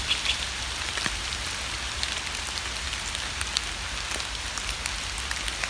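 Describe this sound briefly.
Steady light rain pattering on leaves and the forest floor, full of tiny drop ticks.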